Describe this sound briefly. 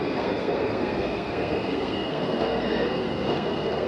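New York City subway train moving along a station platform: a steady, loud rumble of wheels on rails with a high squeal from the wheels held throughout.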